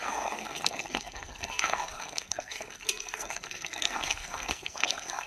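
A steel ladle stirring a thick, simmering curry in a metal pan: wet squelching and sloshing of the gravy, with short clicks and scrapes of the ladle against the pan now and then.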